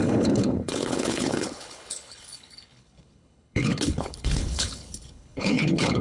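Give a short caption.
Objects dropped from a height breaking on hard ground, one after another: about nine separate smashes and impacts with short gaps between them, including glass shattering and clinking.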